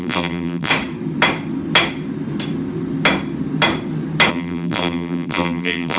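Blacksmith's hand hammer striking hot mild steel bar on an anvil, drawing out a taper, at about two blows a second with a short pause about two and a half seconds in. A steady low hum from the lit gas forge runs underneath.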